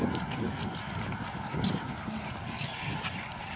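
Soft, irregular footsteps of people and a small dog walking on a concrete sidewalk.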